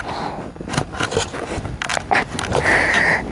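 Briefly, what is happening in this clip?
Camera handling noise as a young child grips and fumbles it: irregular rustling, scraping and knocking of hands and clothing against the microphone.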